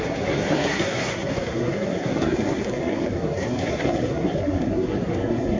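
Pacific surf rushing over a rocky shore and tide pools: a steady low rush of water, with a brighter wash about half a second in.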